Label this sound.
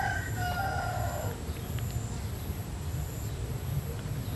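rooster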